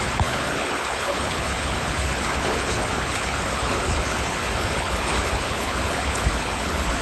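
Steady rain falling, an even hiss, with a single sharp tick about half a second in.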